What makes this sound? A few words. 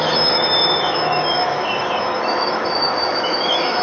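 train wheels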